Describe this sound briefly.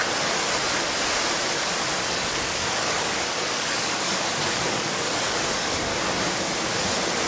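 Seawater sloshing and washing right at the microphone, a steady rushing sound with no let-up.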